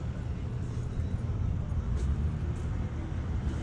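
Steady low rumble of motor vehicle engines running nearby, with light road traffic noise.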